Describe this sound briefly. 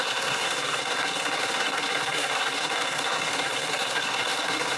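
8mm film projector running steadily: the constant mechanical sound of its motor and film transport, with several steady tones and no change in level.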